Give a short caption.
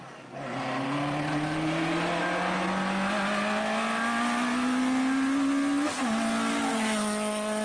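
Citroën C2 R2 rally car's four-cylinder engine at full throttle.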